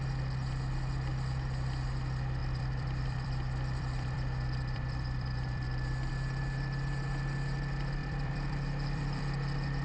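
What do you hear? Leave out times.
Motorcycle engine running at a steady cruise under wind and road noise, with a thin steady high whine over it.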